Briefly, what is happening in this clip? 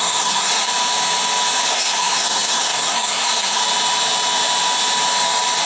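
Electric air pump running steadily with a constant high whine, inflating an inflatable.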